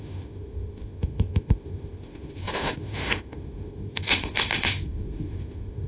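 Two hard-candy lollipop heads knocked together: a quick run of about six sharp clicks a little past the middle, after a brief scratchy rustle and a few soft taps from handling.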